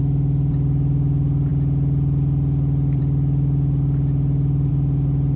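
A steady low mechanical hum, unchanging in pitch and level.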